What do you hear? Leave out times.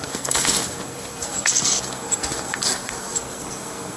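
Small songbirds at winter feeders giving short, high, scattered chip calls, faint against a soft background hiss. A few sharp louder knocks and crunches come in between.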